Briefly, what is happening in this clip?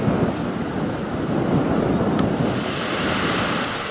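Wind noise on the microphone.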